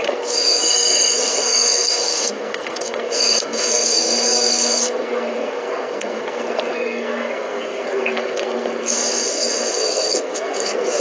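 Cordless drill spinning an abrasive bit against the rim of a 15-inch Cerwin-Vega Stroker Pro subwoofer's basket, scrubbing off the old foam surround and glue. It runs in three spells of high whining and scraping, with quieter pauses between.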